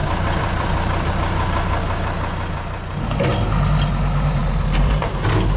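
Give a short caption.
Deutz DX tractor's air-cooled diesel engine running hard under load as the front loader works against a tree stump.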